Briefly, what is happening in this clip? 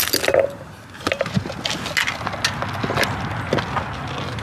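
Keys jangling with clicks and rustling as things are handled at the open door of a parked car.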